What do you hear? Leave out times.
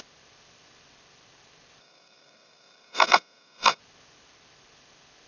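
Computer mouse clicking.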